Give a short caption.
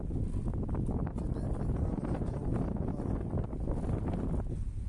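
Car interior noise while driving.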